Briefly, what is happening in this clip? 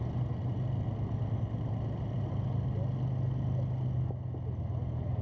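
FV432 armoured personnel carrier's engine idling, a loud, steady low drone.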